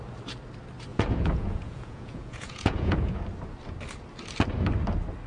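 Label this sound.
door knock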